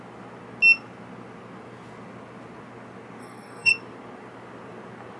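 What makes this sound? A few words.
alarm buzzer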